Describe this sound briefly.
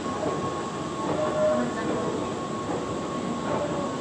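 Long escalator running: a steady mechanical rumble and rattle of the moving steps with a constant high whine.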